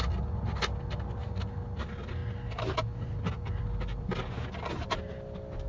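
Scattered light clicks and taps as strips of tape are pressed on to hold wooden binding around the edge of a guitar body, over a faint steady hum.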